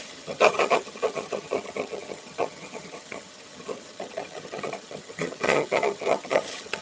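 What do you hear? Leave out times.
Fountain pen nib scratching across watercolor paper in several runs of quick, short strokes, with pauses between.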